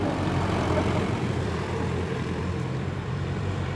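Road traffic: a box truck's engine running as it passes close by and slowly fades, with engine hum and tyre noise from other vehicles approaching on the road.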